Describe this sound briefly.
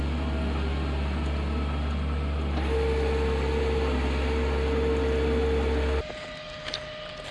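Becker bedding spreader running behind its tractor, blowing wood shavings mixed with lime out of its chute: a loud, steady machine drone with a deep rumble and a steady whine.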